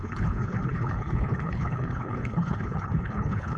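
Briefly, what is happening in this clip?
Muffled underwater sound from a diver's camera: low gurgling and rumbling of water with a steady hum.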